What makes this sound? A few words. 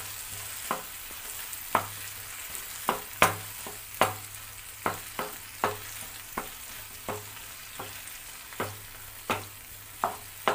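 spatula stirring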